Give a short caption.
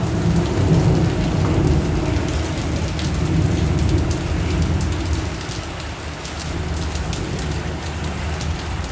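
Heavy rain mixed with small hail pelting a flooded concrete driveway as a steady hiss.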